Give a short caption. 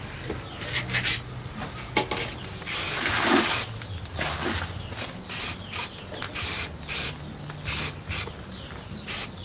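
Steel knife blade being hand-sharpened, with a hand-held sharpener scraped back and forth along the edge.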